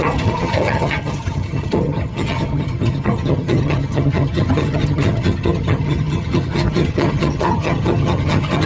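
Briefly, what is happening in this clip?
Herbst Agri-Crusher jaw crusher running and crunching stone and concrete rubble in its jaws.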